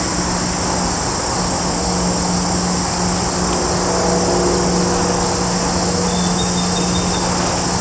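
Insects chirring in a steady, high-pitched chorus, over a low steady hum.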